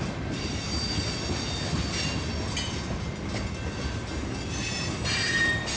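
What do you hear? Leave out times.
Freight train of tank cars rolling past with a steady rumble of wheels on the rails.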